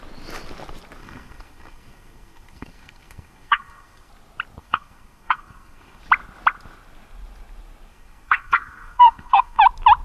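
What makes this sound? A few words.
turkey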